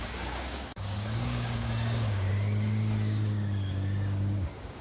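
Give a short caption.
Cars driving through deep floodwater at a ford.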